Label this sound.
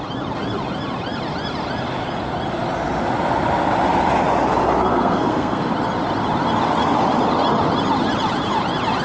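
police siren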